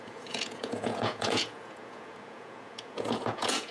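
A screw punch is pushed down through thick card twice, punching two holes. Each press gives a short run of sharp clicks, the first about a second in and the second near the end.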